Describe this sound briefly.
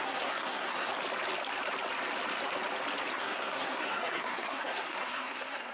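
A small stream babbling and trickling steadily.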